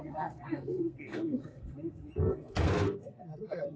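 Voices of people talking in the background, then a loud, sudden clatter about two and a half seconds in, lasting about half a second.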